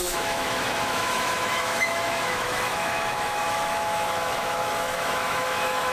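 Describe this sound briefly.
John Deere combine harvester running with a steady, even whine made of several held tones.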